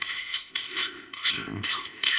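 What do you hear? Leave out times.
A steel tablespoon scrapes and clicks around the inside of a hot cast-iron roaster, spreading oil to bake on a seasoning layer.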